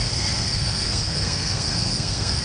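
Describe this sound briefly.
Steady high-pitched drone of insects in the forest trees, unbroken throughout. A few faint clicks sound over it.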